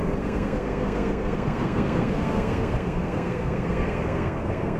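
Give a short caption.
Motorcycle engine running steadily at riding speed under heavy wind rush on the rider's microphone.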